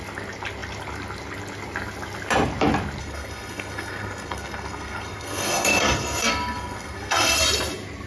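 Prawn curry simmering in a clay pot, with a knock about two and a half seconds in. Near the end a stainless steel lid clatters and rings twice as it is handled and set onto the pot.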